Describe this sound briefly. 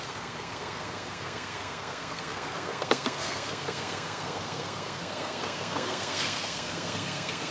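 Hire cruiser's inboard engine running with a low steady hum while the boat manoeuvres, under a wash of wind and lapping river water.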